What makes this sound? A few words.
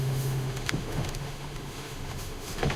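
engine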